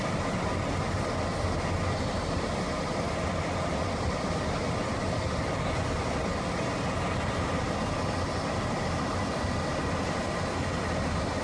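Steady road and engine noise of a moving car, heard from inside the cabin, mostly a low rumble.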